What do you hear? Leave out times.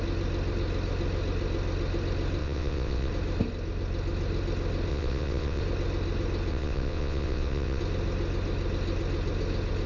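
John Deere 850J crawler dozer's diesel engine running steadily.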